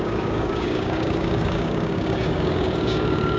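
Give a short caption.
A mini tractor's engine running steadily at an idle-like pace, with a faint high whine that comes and goes a few times.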